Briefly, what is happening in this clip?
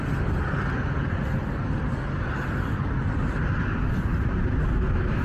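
Steady outdoor background noise.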